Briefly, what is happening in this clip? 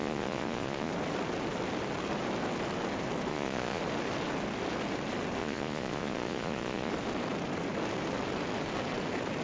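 Helicopter in flight heard from inside the cabin: a steady, even rush of engine and rotor noise.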